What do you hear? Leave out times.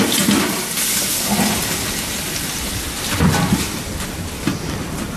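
Food sizzling in hot oil in a pan: a steady frying hiss.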